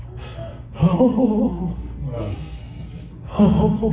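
A person's voice gasping and making short wordless vocal sounds, in two bursts: one about a second in and one near the end.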